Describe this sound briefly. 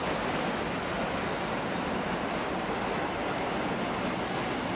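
Steady rushing and churning of water in an aerated activated-sludge reactor, its surface stirred up by the aeration, with water spilling over the discharge weir.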